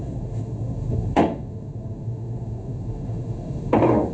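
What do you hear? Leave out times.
Boccette billiard balls thrown by hand across the table.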